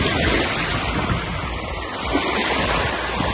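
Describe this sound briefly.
Small sea waves lapping and washing up over a shingle-and-sand shoreline.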